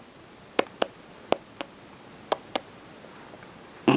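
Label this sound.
taps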